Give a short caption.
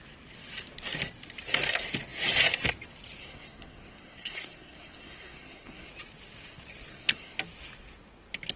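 Gear being handled aboard a plastic fishing kayak: scattered sharp clicks and knocks, with short splashes and drips of water in between.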